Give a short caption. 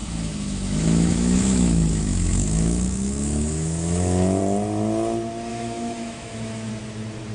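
1984 Volkswagen Scirocco's eight-valve four-cylinder engine breathing through aftermarket headers, a cat-back system and a Magnaflow open muffler.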